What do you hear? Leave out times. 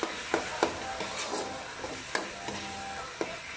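Corned beef with onions and tomatoes frying in a metal wok with a steady sizzle, while a metal spoon and turner stir it, scraping and knocking sharply against the pan at irregular intervals.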